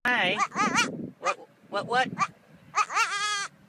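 A goat bleating over and over: a handful of short bleats, then a longer, quavering bleat near the end.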